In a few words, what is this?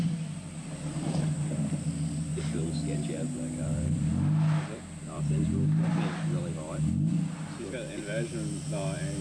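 car engine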